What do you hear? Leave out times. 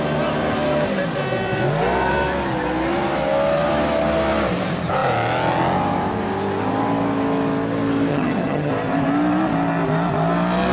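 Several stock car engines racing around a clay oval, each revving up and dropping off as the cars accelerate and back off, their pitches overlapping and shifting.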